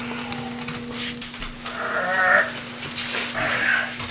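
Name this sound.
human voice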